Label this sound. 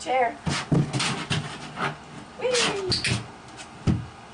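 chair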